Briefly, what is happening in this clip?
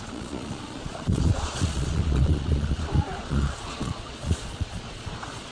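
Rubber boots wading through shallow lake water.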